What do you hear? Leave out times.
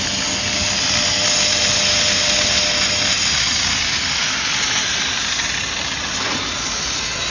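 Oxy-fuel cutting torch of a pug cutting machine hissing steadily as its oxygen jet cuts through a mild steel plate.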